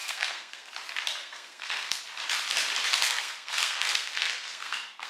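Bubble mailer envelope and paper crinkling and rustling in short, irregular bouts as wrapped parcels are handled and slid into the mailer. The rustling stops abruptly near the end.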